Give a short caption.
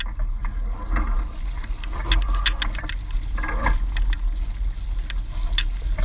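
Water rushing and splashing along a Hobie 16 catamaran's hull under sail, with wind buffeting the microphone as a steady low rumble.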